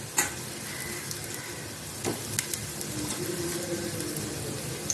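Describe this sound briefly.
Chickpea kababs shallow-frying in oil in a pan: a steady sizzle with scattered sharp pops and crackles from the hot oil.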